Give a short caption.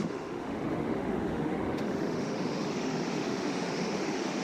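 Fast-running river rapids, a loud, steady rush of white water.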